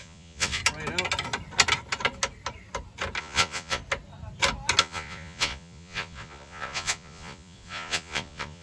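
Irregular metal clanks and knocks from a steel pry bar levering a Toyota 86's suspension arm down to free the stock shock absorber, at times hard enough to risk damaging parts.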